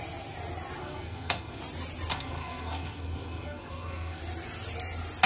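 Chicken shami kebabs sizzling faintly in oil on a flat pan, with a few sharp clicks of a metal spatula against the pan as they are lifted out, the loudest near the end.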